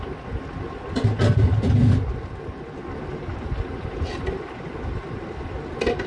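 Saucy stew simmering in a frying pan while a spatula stirs and scrapes through it, loudest about a second in. Near the end a glass pan lid clicks down onto the pan.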